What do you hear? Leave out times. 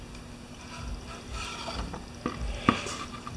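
Scattered clicks and knocks of a Honda HRR216 mower's rear wheel and drive pinion gear being handled and fitted onto the transmission axle.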